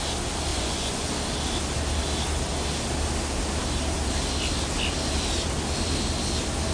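Steady hiss with a low hum beneath it, and no distinct sounds.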